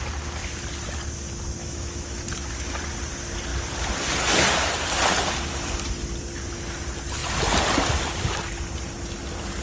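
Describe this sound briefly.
Small waves washing onto a sea shore, each wash swelling up and fading, several times over, over a steady low rumble of wind on the microphone and a faint steady hum.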